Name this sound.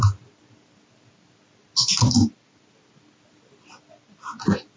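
mouse clicks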